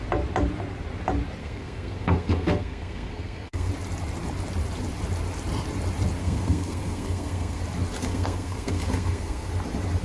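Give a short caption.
A wooden spoon stirring pig trotters in a stainless steel stockpot, knocking against the pot several times.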